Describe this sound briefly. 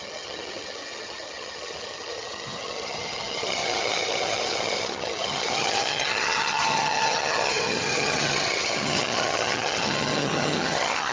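Multiplex FunCopter model helicopter's electric motor and rotor whining as it spins up and flies, the pitch rising and falling with the throttle.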